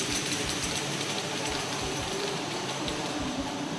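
Loud, steady mechanical whir with a hiss and a high whine running through it.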